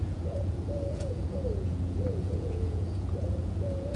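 A dove cooing over and over, a string of low wavering notes, over a steady low hum.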